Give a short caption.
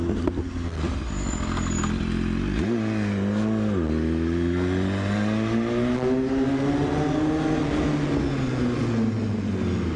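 Sport motorcycle engine heard from the rider's seat, its pitch repeatedly dropping and climbing as the throttle is closed and opened.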